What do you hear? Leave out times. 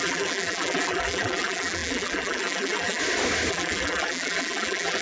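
Heavy rain pouring in a steady hiss, mixed with the rushing of a rain-swollen stream in flood.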